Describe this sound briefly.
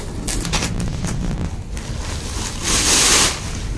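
Scissors snipping through the top of a plastic sack, with sharp snips and crinkling of the plastic.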